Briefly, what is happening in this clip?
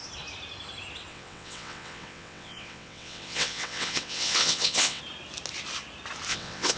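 Gloved hands handling the small metal parts of a disassembled adjustable scooter kickstand and working grease.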